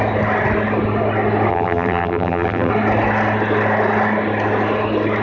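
Gas-powered leaf blower running steadily, clearing wet grass clippings off a sidewalk.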